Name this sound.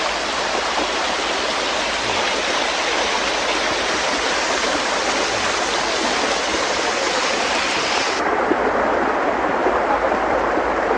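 stream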